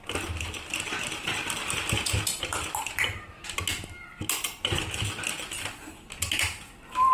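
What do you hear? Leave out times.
Domestic straight-stitch sewing machine running in two short stretches as bias piping is stitched onto fabric, its needle and feed mechanism clattering.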